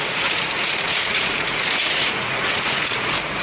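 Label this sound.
chopsticks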